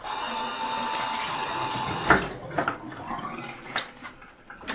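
Bathroom sink faucet running steadily for about two seconds while a toothbrush is wetted under it, then shut off with a sharp clunk. A few light clicks follow as the toothbrush and toothpaste tube are handled.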